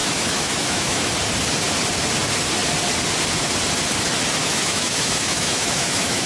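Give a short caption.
Steady, even rushing noise like a hiss, with a faint steady tone beneath it.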